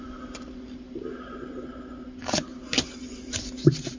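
Paper baseball cards being flipped through by hand: a few soft flicks and slides of card stock in the second half, the sharpest about four seconds in, over a faint steady hum.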